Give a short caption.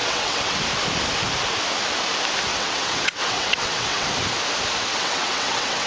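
Waterfall running strong after heavy rain, pouring into a plunge pool: a steady, even rush of falling water. Now and then low rumbles of wind buffet the microphone.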